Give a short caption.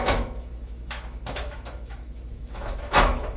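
Cordless drill driving screws into a wall heater's bottom edge, the motor running in short spurts with a few sharp clicks.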